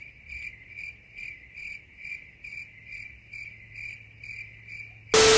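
Cricket chirping in a steady rhythm, a little over two short chirps a second, each on one high pitch. Near the end it cuts to a sudden loud burst of hiss with a steady low tone under it.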